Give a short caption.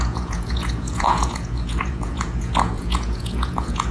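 Yorkshire terrier lapping milk from a glass dish.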